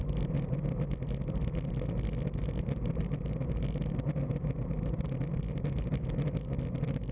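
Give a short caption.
Loud, steady wind rush and low rumble on the microphone of a bike-mounted action camera, riding along a road.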